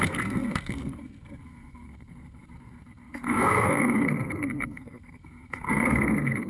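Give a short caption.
Tricopter's electric motors and propellers droning steadily, the pitch wavering as the throttle changes.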